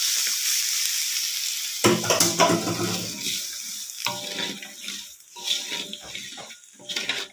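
Ground spice paste sizzling in a hot wok with a little liquid, stirred with a wooden spatula. The steady sizzle breaks into a louder burst about two seconds in, then dies down to intermittent stirring sounds.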